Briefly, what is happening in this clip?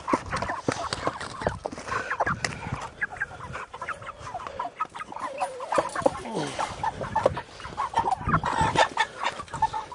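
Poultry clucking and squawking as they are caught and handled, with many short knocks and rustles throughout.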